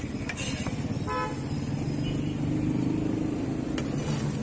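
Steady rumble of street traffic, with a short car-horn toot about a second in. Two sharp knocks, one near the start and one near the end.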